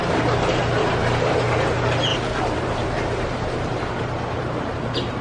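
Outdoor ambience with a steady low hum, and two short high bird chirps, one a couple of seconds in and one near the end.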